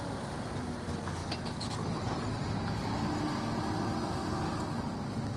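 Low, steady engine rumble with faint wavering tones above it.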